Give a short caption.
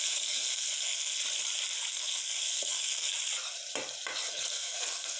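Onions and ginger-garlic paste sizzling in hot mustard oil in a pressure cooker while being stirred with a spatula.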